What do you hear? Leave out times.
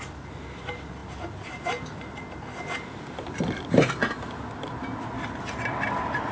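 Small metal clicks and clinks as an old FIAMM air horn's trumpet is taken apart by hand: screws coming out and metal parts being handled.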